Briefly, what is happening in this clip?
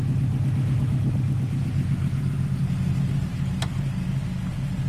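Mk2 Volkswagen's engine idling close by, a steady low rumble as the car rolls slowly along.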